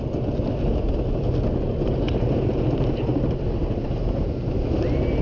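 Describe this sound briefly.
Lightning Racer's wooden coaster train running along its wooden track, a loud, steady rumble of wheels on the track mixed with wind buffeting the on-ride camera's microphone.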